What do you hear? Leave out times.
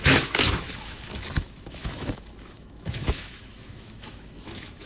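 Bubble wrap being pulled off and unwrapped from a boxed figure.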